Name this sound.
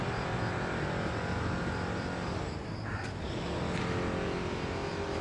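engine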